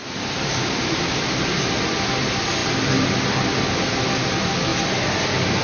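Steady, even rushing background noise with a faint low hum, from the touch tank's circulating water and the room's air handling.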